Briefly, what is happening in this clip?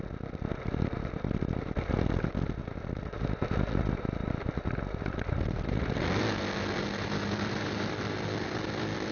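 Motorcycle engine running at a steady highway cruising speed.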